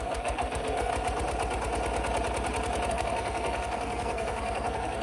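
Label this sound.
tractor engine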